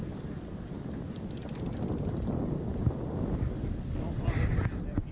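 Wind buffeting the microphone, a steady low rumble, with a short run of rapid faint clicks about a second in.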